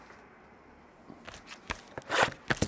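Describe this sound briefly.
Crinkling and rustling of plastic card sleeves and holders as trading cards are handled.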